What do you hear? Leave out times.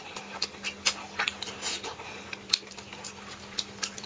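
Close-miked eating sounds of a person chewing whole spicy octopus: irregular mouth clicks and smacks, a few louder than the rest, over a faint steady low hum.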